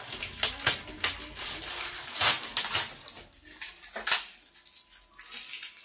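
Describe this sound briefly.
Plastic bags crinkling, with small hard plastic quadcopter parts clicking and clattering as they are handled, in a quick irregular run of sharp crackles and knocks.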